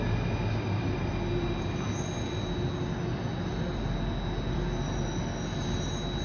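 Interior running noise of an Alstom C830 metro train slowing into a station: a steady rumble with a thin, steady high-pitched tone over it.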